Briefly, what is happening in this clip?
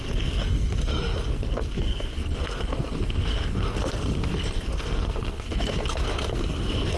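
Mountain bike riding down a rough downhill trail: tyres running over stones and the chain and frame rattling with a constant clatter of small knocks, with wind rushing over the microphone.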